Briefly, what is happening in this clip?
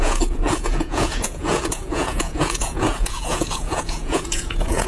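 Ice coated in dry buckwheat powder being bitten and crunched, close to the microphone: a dense, continuous run of crackling crunches and chewing.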